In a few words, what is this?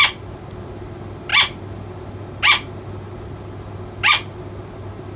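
animal call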